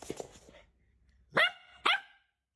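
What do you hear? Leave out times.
Border collie puppy barking.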